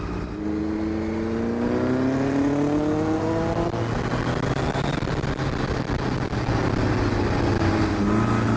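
Kawasaki Ninja 1000's inline-four engine accelerating through town traffic, its pitch rising steadily for about three seconds and then settling. A second engine note appears near the end, over constant low road rumble.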